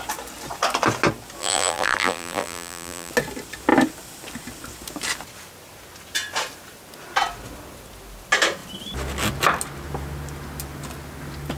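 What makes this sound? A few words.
cat, knife chopping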